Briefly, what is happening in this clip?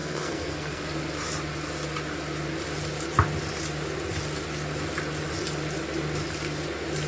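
Boiled potatoes squeezed and mashed by hand in a bowl.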